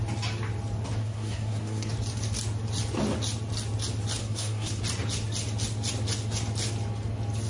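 Rapid scraping strokes, about four a second, of the scales being scraped off a large 5 kg wild sea bream, with one louder knock a little before halfway. A steady low hum runs underneath.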